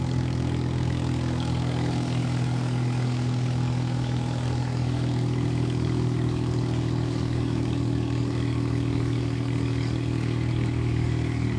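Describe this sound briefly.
Swaraj 855 tractor's three-cylinder diesel engine running steadily at an even speed while the tractor is driven along the road, with road and wind noise over it.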